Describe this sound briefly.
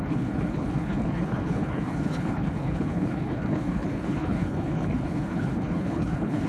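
Steady cabin noise of an airplane in flight: the even, low roar of engines and rushing air heard from inside the cabin.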